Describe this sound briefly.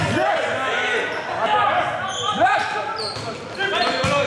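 Volleyball rally in an echoing gym: the ball smacked on the serve and hits, players shouting calls to each other.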